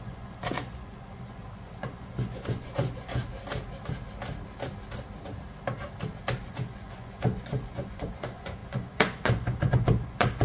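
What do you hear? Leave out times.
Chef's knife chopping onion and garlic on a plastic cutting board: scattered knife strikes.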